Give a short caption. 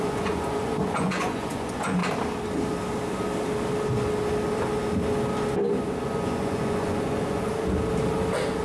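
Injection moulding machine cycling a four-cavity three-way stopcock handle mould.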